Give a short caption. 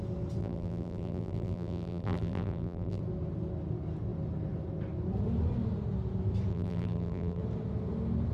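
Scania L94UB city bus heard from inside the cabin while driving: a steady low engine drone with a pitched driveline whine that rises as the bus accelerates and falls as it slows, several times over.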